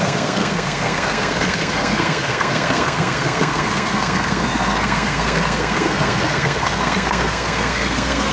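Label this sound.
stream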